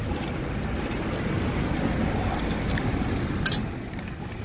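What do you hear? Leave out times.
Coffee poured from a glass carafe into paper cups, over a steady low rumble.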